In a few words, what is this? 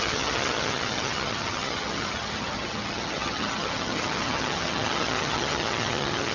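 rain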